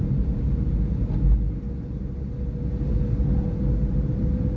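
A Fiat car driving on a wet road, heard from inside the cabin: a steady low rumble of engine and tyre noise with a faint steady whine.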